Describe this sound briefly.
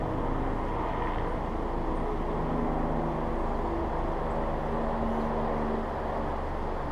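Road traffic: a steady low engine rumble with a pitched hum that shifts now and then as vehicles run.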